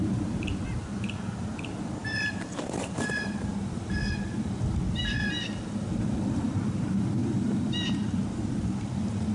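Bald eagle calling: short, high chirps, some with a slight arch in pitch, coming in several bunches, over a low steady rumble. A sharp click comes about two and a half seconds in.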